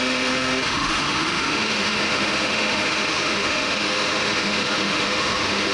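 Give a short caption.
Motorcycle engine running at a steady cruise under heavy wind rush on a helmet-mounted microphone.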